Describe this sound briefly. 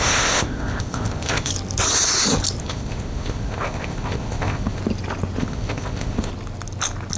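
A person eating stir-fried somen noodles, chewing with small wet clicks.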